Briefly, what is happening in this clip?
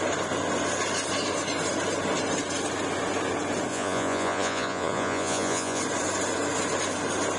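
Truck-mounted borewell drilling rig running steadily while drilling, a loud unbroken engine drone as muddy water and cuttings are flushed up out of the bore.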